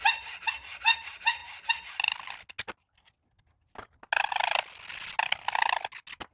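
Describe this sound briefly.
Handheld angle grinder running.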